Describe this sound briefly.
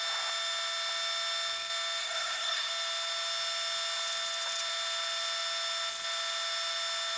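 A faint, steady hum made of several high, unchanging tones over a light hiss, with a few faint clicks.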